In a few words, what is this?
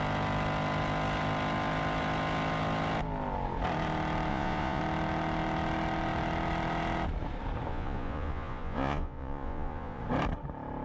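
car engine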